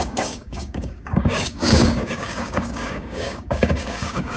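Hard pastel (Nupastel) being worked over the gritty surface of Clairefontaine Pastelmat paper: an irregular run of scratchy, rubbing strokes of uneven loudness.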